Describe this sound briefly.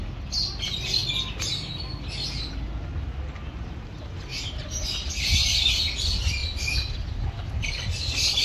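A flock of house sparrows chirping.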